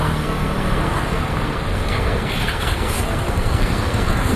Nantian Rd., East Dist., Chiayi City - Walking through the traditional market
Walking through the traditional market, Traffic sound, Bird sound, Many motorcycles
Chiayi City, Taiwan